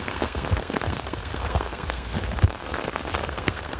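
Heavy rain drumming on an open umbrella overhead: a dense, even patter of drops with a low rumble underneath. The sound cuts out for an instant right at the start.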